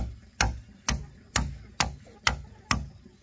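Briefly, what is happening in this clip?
Chickens clucking.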